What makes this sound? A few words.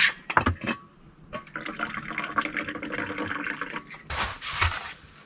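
pouring liquid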